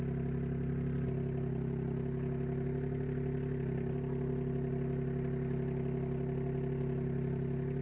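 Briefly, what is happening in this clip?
Forklift engine running steadily close by.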